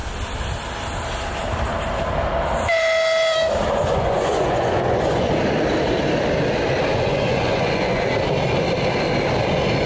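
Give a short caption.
A train passing close by.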